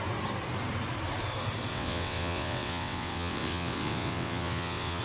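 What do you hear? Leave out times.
Steady outdoor background noise: a continuous rushing hiss over a low rumble, with no distinct events.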